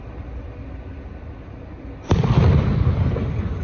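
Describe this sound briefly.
Fireworks shells bursting overhead.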